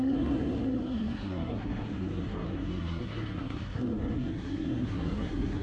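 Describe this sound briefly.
KTM 350 SX-F four-stroke motocross bike engine under hard riding, its revs climbing and dropping again and again as the throttle is worked and gears change around the track, with wind rushing over the microphone.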